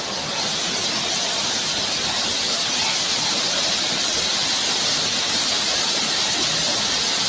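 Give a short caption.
Kutralam waterfall pouring down a rock face onto a bathing area: a steady rushing of falling water that grows slightly louder.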